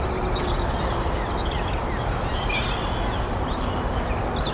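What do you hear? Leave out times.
Outdoor ambience: a steady background rush with small birds chirping and singing throughout.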